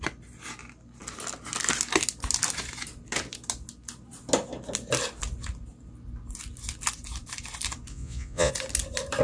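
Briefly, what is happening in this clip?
A foil trading-card booster pack being torn open and crinkled in the hands: a series of short, irregular tearing and crackling rustles.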